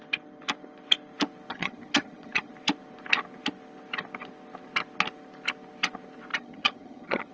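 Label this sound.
playing cards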